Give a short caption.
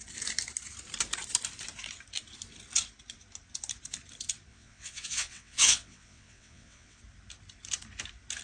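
Close, irregular scratching and rubbing with many small clicks and taps, as of hands working on a guitar during a setup.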